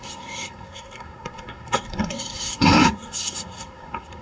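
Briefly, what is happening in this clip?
Paracord being drawn through holes in a deer-hide drum skin and across a wooden drum frame.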